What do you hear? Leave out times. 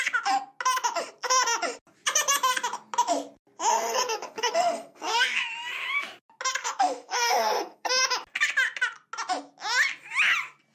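A baby laughing: a long run of short, high-pitched laughs with brief pauses between them.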